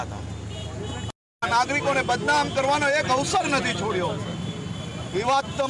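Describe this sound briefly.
A man speaking into reporters' microphones over a steady low background hum.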